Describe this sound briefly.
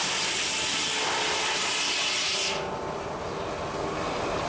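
Antique sawmill driven by a steam traction engine, its saw blade running and cutting through a log with a loud, harsh noise.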